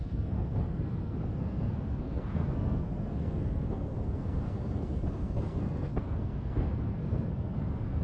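Wind buffeting an action camera's microphone while skiing downhill at about 20 mph: a loud, steady rumble, with the skis hissing and scraping over groomed snow beneath it.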